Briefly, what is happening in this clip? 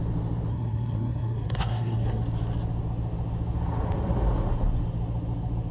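Off-road 4x4's engine running at a steady low idle as it crawls toward a rocky climb, heard close through a hood-mounted camera.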